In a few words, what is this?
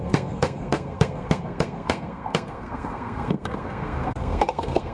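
hammer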